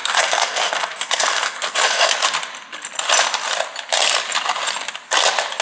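Small metal carburetor parts clinking and rattling against each other and a steel parts box as a hand rummages through them, in repeated short spells.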